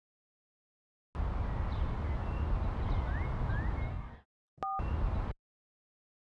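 Outdoor park ambience: a steady low rumble with birds chirping. It starts suddenly out of dead silence and is cut off twice. A short two-tone beep, like a phone keypad tone, sounds about five seconds in.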